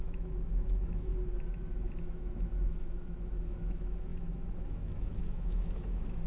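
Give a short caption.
Dodge Power Wagon pickup driving slowly in four-low, heard from inside the cab: a steady low engine and drivetrain rumble.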